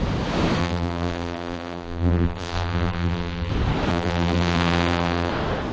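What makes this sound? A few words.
surf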